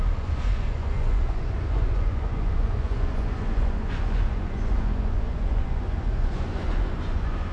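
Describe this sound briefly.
City street traffic with a steady low rumble. A few brief, sharper sounds stand out here and there.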